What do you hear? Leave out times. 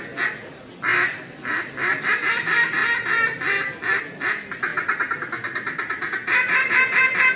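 Hand-blown mallard duck call sounding long runs of rapid, rhythmic quacks, broken by a few short pauses.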